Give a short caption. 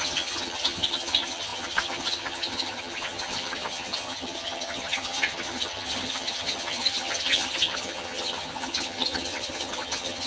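A slab of pork frying in hot oil in a wok, sizzling steadily with many small crackling pops.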